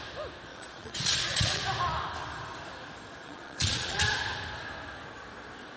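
Kendo bamboo shinai strikes with stamping feet on a wooden gym floor: two pairs of sharp cracks, about half a second in and again about three and a half seconds in, each ringing briefly in the hall.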